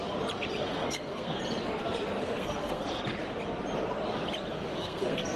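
Many caged show birds chirping and squawking in short, high calls over a steady babble of crowd chatter.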